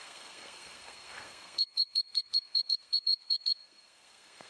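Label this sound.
whistle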